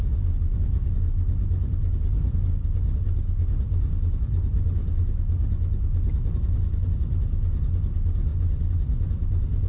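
Steady low drone of a Ford car's engine and road noise, heard from inside the cabin while it drives at an even speed.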